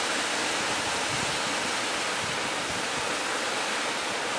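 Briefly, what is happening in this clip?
Steady wash of sea waves and surf, with wind blowing across the microphone.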